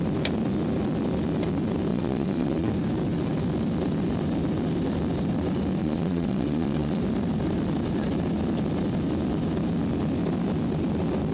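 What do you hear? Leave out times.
Steady cabin noise of a jet airliner in flight: engine and airflow rumble heard from inside the cabin, with a faint steady high whine above it.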